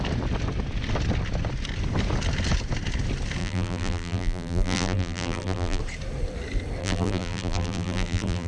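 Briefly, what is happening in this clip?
Wind buffeting the microphone of a camera on a Transition TR500 downhill mountain bike, over a steady roar of tyres on a rough dirt trail, with frequent knocks and rattles from bumps.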